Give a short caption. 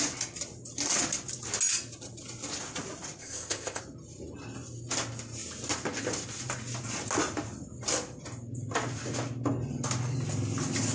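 Old, hardened rubber fender beading being pulled out from between a VW Beetle's rear fender and body.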